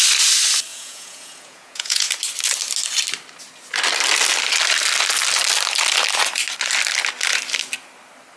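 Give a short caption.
Plastic food packets crinkling and tearing open, with several long rustling stretches as their contents are shaken out.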